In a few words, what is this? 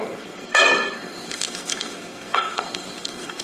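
bowl and bags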